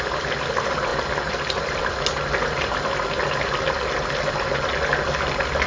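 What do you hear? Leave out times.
Duck karahi bubbling under the lid of an iron karahi on a gas burner: a steady simmer with many small pops.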